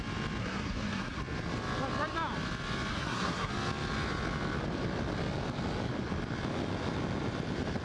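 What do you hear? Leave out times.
Ducati 1299 Panigale S's Superquadro V-twin engine running hard on track, its pitch rising and falling as the rider accelerates and shifts, heard from an onboard camera under a steady rush of wind noise.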